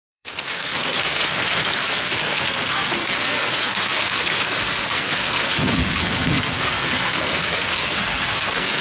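Heavy storm downpour pelting the ground, a loud, steady hiss that cuts in suddenly about half a second in. A brief low rumble comes about five and a half to six and a half seconds in.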